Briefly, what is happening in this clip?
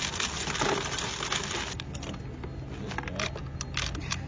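Loose coins clattering as they feed into a coin-counting kiosk's tray and are counted.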